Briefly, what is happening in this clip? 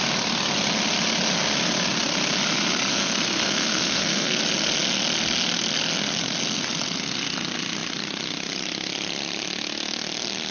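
Several go-kart engines buzzing together as the pack races around the dirt track.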